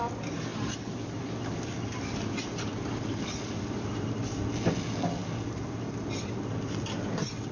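Dosas sizzling on a hot flat griddle (tawa), with a steady frying hiss. A metal spatula scrapes and taps on the griddle every second or so as the dosas are folded, cut and lifted.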